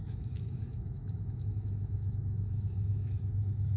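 Steady low rumble of outdoor background noise, with a few faint light ticks in the first couple of seconds.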